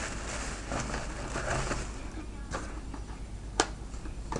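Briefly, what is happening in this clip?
Plastic and cardboard packaging of a small gun part being handled.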